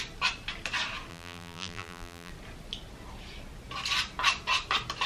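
Spoon scraping and clicking in a paper cup of chili as it is eaten. Scattered short scrapes come first, then a quick run of them about four seconds in.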